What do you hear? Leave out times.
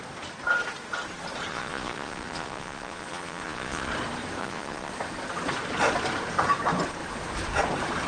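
Fowell steam traction engine moving off under steam: irregular sharp knocks and clanks from the running engine, with a steady hiss of steam between them.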